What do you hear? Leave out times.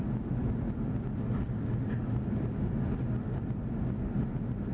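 Steady low rumble of a jet airliner's cabin in flight: engine and airflow noise, even and unchanging throughout.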